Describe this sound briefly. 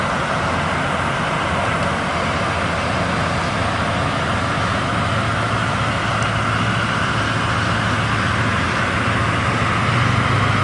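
Voskhod hydrofoil boat running on its foils, its diesel engine droning steadily over the rush of water and spray.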